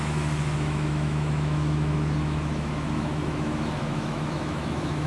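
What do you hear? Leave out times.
Renfe Class 599 diesel multiple unit rolling slowly into the platform past the camera. Its diesel engines run with a steady low drone that steps up in pitch a few times.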